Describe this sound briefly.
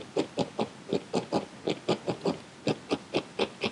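Felting needle stabbing rapidly into a ball of wool roving on a foam felting pad.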